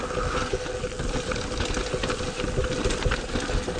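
Mountain bike rolling over rocky dirt singletrack: tyres crunching over rock and dirt and the bike rattling with frequent sharp clicks, over wind rumble on the camera's microphone and a faint steady hum.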